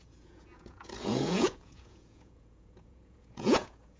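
Plastic shipping wrap and tape on a package being handled: a rubbing rasp about a second in that lasts about half a second, and a short, quick rising rasp near the end.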